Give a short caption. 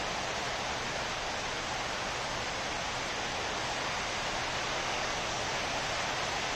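Steady rainfall, an even, unbroken hiss of rain.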